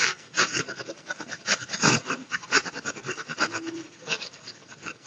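Makeup brush bristles rubbed over the skin in quick, repeated scratchy strokes, blending contour along the jaw and neck.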